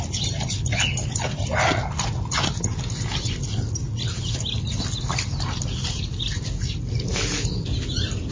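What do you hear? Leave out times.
Two dogs eating watermelon: a small dog chewing a large chunk and a Siberian husky licking up pieces, heard as many irregular wet chewing clicks and smacks over a steady low rumble.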